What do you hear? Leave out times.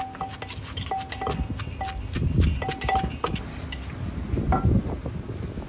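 Kitchen utensils and dishes clattering during food preparation: a quick run of knocks and clinks, some ringing briefly.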